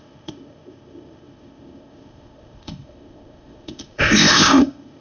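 Several sharp, isolated computer mouse clicks about a second apart, at a desk in a small room. Near the end they are followed by two louder, noisy half-second sounds.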